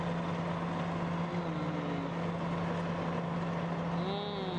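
Steady low hum and rumble of a car heard from inside its cabin, with the vehicle running. Over it, two short hummed voice sounds, one near the middle and one near the end.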